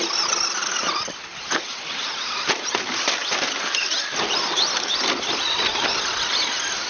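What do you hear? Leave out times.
Several electric 2WD short course RC trucks racing: overlapping high-pitched motor whines rising and falling as they speed up and slow down, with scattered sharp knocks.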